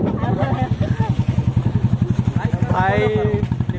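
Motorcycle engine running close by at low speed, a rapid, even putter that goes on under the voices.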